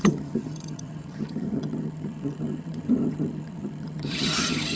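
Low, uneven rumble of wind and water on the kayak out on open sea, with one sharp knock about a quarter second in. A loud, steady hiss comes in about a second before the end.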